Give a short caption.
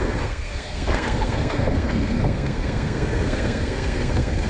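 YT Jeffsy 29 full-suspension mountain bike riding fast down a hardpack dirt trail: steady wind rush over the camera microphone mixed with tyre rumble and bike rattle, with a few brief lulls.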